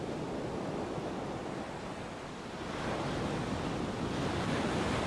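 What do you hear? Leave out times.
Sea surf breaking and washing up a sandy, rocky beach in a continuous rushing wash.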